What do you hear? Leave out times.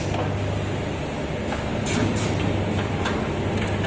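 Automatic glue-filling line for LED display modules running: a steady low machine hum with a few short mechanical clacks.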